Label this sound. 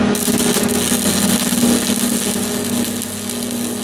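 welding arc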